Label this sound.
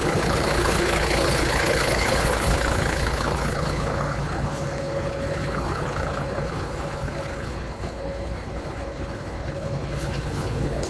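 diesel engine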